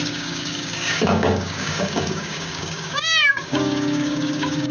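A small kitten meowing twice, high cries that rise and fall in pitch, about three seconds in and again near the end, as it is bathed under running shower water.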